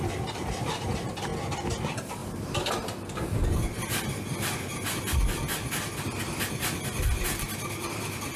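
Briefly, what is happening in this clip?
A wire whisk scraping and stirring against the bottom of metal pans as cornmeal is whisked into boiling water for polenta, with a few dull thumps.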